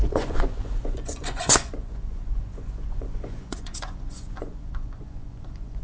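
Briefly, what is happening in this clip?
Handling noises of a road bike being moved and a floor pump's hose being fitted to the tyre valve: scattered clicks, light knocks and rattles.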